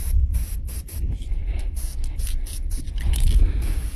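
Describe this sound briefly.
Aerosol spray-paint can hissing in bursts as it sprays graffiti outline lines on a wall, stopping for brief moments between strokes, with a steady low rumble underneath.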